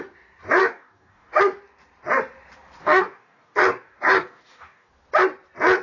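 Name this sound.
dog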